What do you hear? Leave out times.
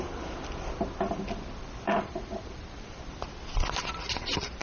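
Light handling noises: a few small clicks and taps.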